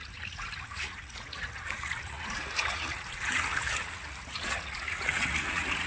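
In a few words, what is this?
waves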